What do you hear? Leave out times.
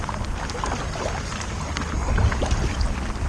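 Kayak paddling on calm water: paddle blades dipping in and dripping, with small splashes and water lapping against the hull, over a steady low rumble.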